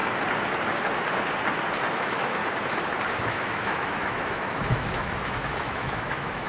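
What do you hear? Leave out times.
Audience applauding.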